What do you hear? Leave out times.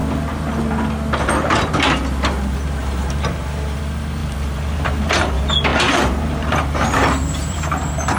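Crawler excavator's diesel engine running steadily under load as the bucket digs and scrapes dry soil.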